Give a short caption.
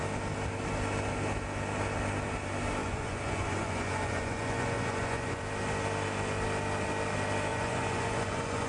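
Motorcycle engine running steadily under way, with wind rushing over the microphone.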